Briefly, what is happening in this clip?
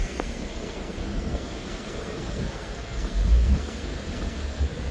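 Street traffic: a small van drives past close by at low speed, over a general noisy street background.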